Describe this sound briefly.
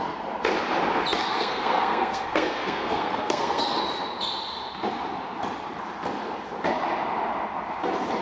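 Tennis rally on an indoor court.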